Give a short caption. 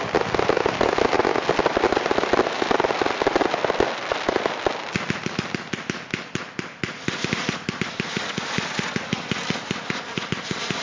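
Fireworks display.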